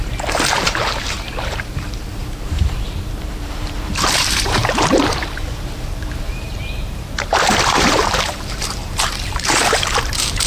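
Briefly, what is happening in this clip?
A hooked bass splashing and thrashing at the water's surface beside a kayak as it is reeled in and lifted out. The splashing comes in about four bursts.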